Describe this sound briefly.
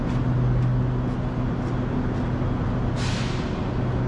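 SRT Red Line electric commuter train with a steady electrical and mechanical hum.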